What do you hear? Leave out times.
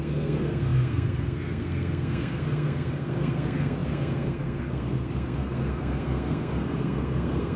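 Steady low mechanical rumble and hum throughout.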